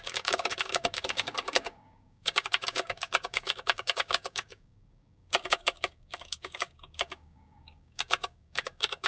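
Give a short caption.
Rapid typing on a computer keyboard: fast runs of key clicks broken by short pauses.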